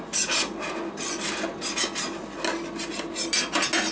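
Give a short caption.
Metal spatulas scraping frozen ice cream across the stainless-steel cold plate of a rolled-ice-cream machine, in quick repeated scraping strokes.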